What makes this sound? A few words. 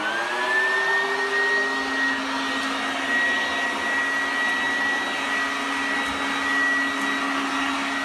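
vacuum cleaner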